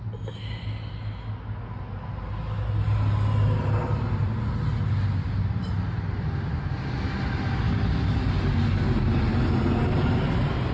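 Road traffic going past: a low engine rumble with tyre noise that swells about two and a half seconds in, eases, and swells again later.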